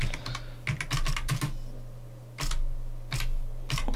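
Computer keyboard keystrokes as a terminal command is typed: a quick run of key clicks in the first second and a half, then a few single keystrokes spaced out.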